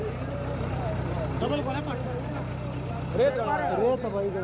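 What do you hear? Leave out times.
Farmtrac 6055 tractor's diesel engine running steadily at idle, with onlookers' voices over it.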